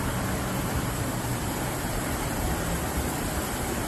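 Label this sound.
car wash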